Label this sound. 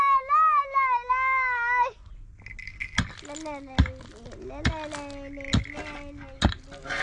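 child singing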